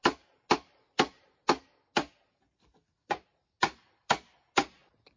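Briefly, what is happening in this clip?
Bamboo being worked with a blade.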